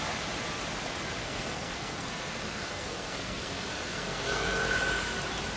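Steady outdoor noise of a rain-wet city street, an even hiss, with a faint low rumble coming in about four seconds in.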